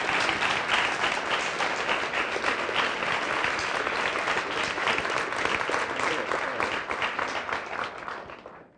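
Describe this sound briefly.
Studio audience of children applauding, many hands clapping steadily.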